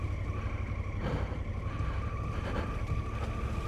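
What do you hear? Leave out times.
Adventure motorcycle riding along a rough dirt track: a steady low engine rumble with a wavering whine over it, and a few knocks from the bumpy ground.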